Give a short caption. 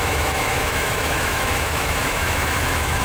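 Handheld hair dryer blowing steadily while a customer's hair is dried, a constant airy hiss.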